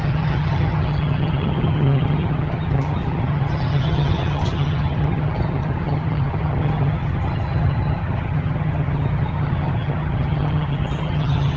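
Steady low rumble of distant traffic, with faint bird chirps a few times.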